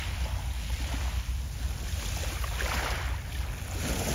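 Wind buffeting the microphone over choppy harbour water: a steady low rumble with brief rushes of hiss around three seconds in and again near the end.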